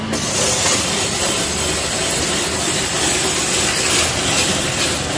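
Steady, dense street noise with a low traffic rumble underneath, starting suddenly just after the start.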